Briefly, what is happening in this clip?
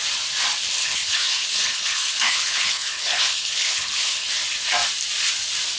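Ground beef and walnuts sizzling in a frying pan, the meat's liquid nearly cooked off, while a spatula stirs and scrapes through them. A few sharp taps of the spatula on the pan stand out.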